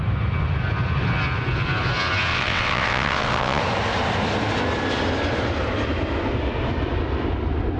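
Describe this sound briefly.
Boeing 737-800's CFM56-7B turbofan engines at takeoff thrust as the airliner rolls, lifts off and climbs away.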